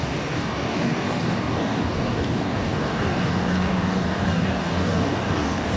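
Düwag GTW-D8 articulated tram running round a curve in the track as it comes closer, with a steady rolling noise and a low hum. A faint high squeal from the wheels comes in about halfway and steps up in pitch near the end.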